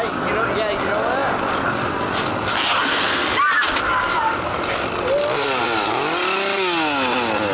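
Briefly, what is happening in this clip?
A chainsaw revving up and falling back several times.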